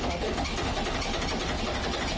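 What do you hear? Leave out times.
A lifeboat's three-cylinder diesel engine turning over loudly and steadily on its starter, in an attempt to start an engine that has trouble starting.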